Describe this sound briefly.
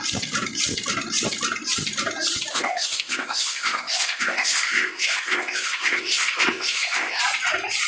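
Heidelberg GTO 46 single-colour offset printing press running at speed, a continuous mechanical clatter with a fast, even rhythm.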